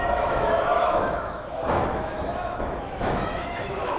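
Crowd noise in a large hall with scattered shouts from the audience. Two dull thuds come about two and three seconds in, wrestlers landing on the ring canvas.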